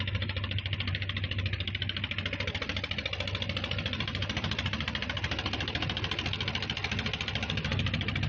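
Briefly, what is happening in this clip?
Wooden motorboat's engine running steadily at an even speed.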